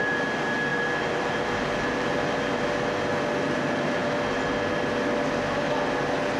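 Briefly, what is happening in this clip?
D51 ring rolling mill running as it rolls a red-hot steel ring: a loud, even mechanical din with steady hum tones.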